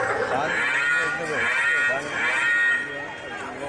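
A woman sobbing into a microphone, her high, wavering voice carried over loudspeakers with other voices around it; it eases off about three seconds in.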